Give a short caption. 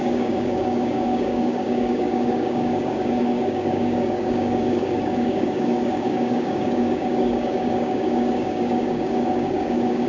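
Steady hiss and machine hum of a lampworking bench with its glassworking torch burning.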